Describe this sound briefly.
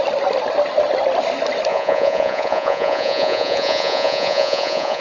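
Steady underwater rushing picked up by a diving camera.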